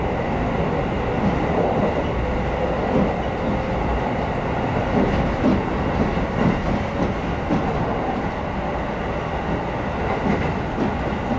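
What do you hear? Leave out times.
Interior running sound of a Kotoden 1200-series electric train car (ex-Keikyu 700, with Toyo Denki equipment) travelling at steady speed, with wheels knocking over rail joints. The air conditioning runs throughout.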